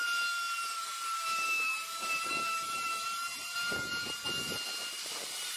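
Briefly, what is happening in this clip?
Electric power tool cutting wood: a steady high whine that wavers slightly as the load changes, over a constant hiss of the cut.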